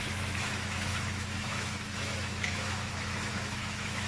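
Meat and onions sizzling as they stir-fry in a wok, stirred with a plastic spatula that knocks once against the pan a little past halfway, over a steady low hum.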